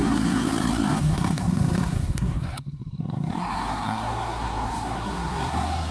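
Quad bike engine held at steady revs, then easing off with its pitch dropping. After a sudden break, a quad engine revs up, climbs hard at high revs, and falls off slightly near the end.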